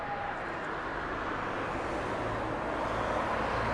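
City street traffic noise, a steady rush that swells toward the end as a vehicle draws near, with a low engine hum coming in partway through. A faint steady high tone stops about half a second in.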